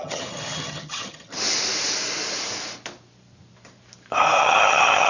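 A man breathing hard during split-squat reps: a long breathy exhale fades out, a hissing breath in comes about one and a half seconds in, and after a second's pause another long exhale begins. The breath is paced with the movement, in on the way down and out while driving up.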